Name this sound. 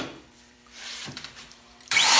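router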